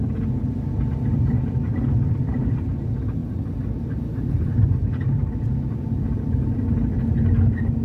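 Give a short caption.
Engine and road noise of a moving vehicle heard from inside it, a steady low rumble.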